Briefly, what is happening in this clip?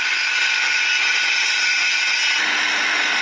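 Circular saw ripping a shiplap board lengthwise, running steadily through the cut, with a leaf blower running alongside to blow the sawdust away.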